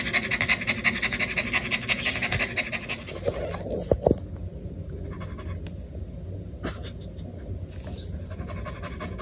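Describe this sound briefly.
French bulldog in labor panting rapidly and heavily.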